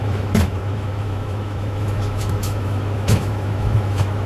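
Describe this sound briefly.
Four short, sharp clicks and taps from handling a disassembled phone on a repair mat, over a steady low hum.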